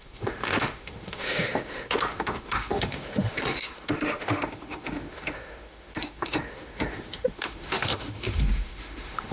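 Steel spanners clinking and scraping as they are levered into a 2010 Volvo XC90's foot parking brake cable adjuster, with irregular metal clicks as the adjuster is spread out to take up slack in a handbrake that was not holding.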